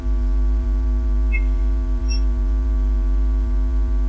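Low, steady electrical mains hum in the sound system, with a couple of faint small ticks.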